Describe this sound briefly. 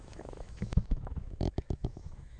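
A bass being let go by hand into shallow pond water: a low rumble of handling close to the microphone.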